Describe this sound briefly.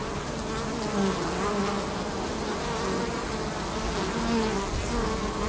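Honey bees buzzing at a hive entrance: a steady, wavering hum from many bees, with brief louder buzzes now and then.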